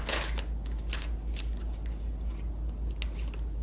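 Tarot cards being handled: a few brief card clicks and rustles as the deck is worked and a card is drawn out, over a steady low hum.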